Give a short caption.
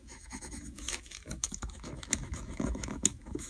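Pencil sketching on lined notebook paper: faint, irregular scratching strokes, with busier spells of quick hatching.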